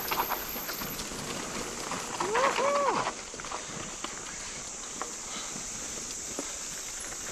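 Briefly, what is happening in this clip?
Mountain bike riding fast down a dirt forest singletrack: a steady rush of tyres on dirt and wind on the microphone, with knocks and rattles from the bike over the rough trail.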